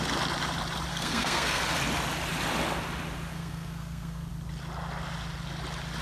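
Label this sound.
waves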